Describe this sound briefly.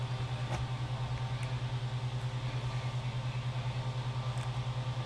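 Steady low hum throughout.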